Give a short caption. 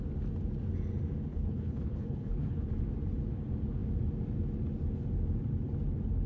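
A car driving along at a steady pace: the low, even rumble of engine and tyres on the road, heard from inside the cabin.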